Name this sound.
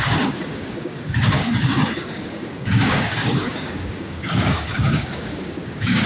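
freight train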